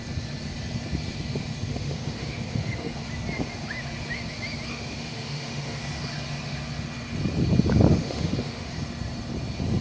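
An Airbus A320's IAE V2500 jet engines running at low thrust as it taxis, a steady low rumble with a faint whine. The rumble swells louder for a second or two near the end.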